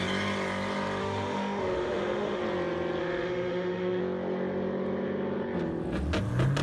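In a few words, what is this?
race car engine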